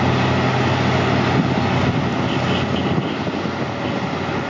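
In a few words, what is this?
excavator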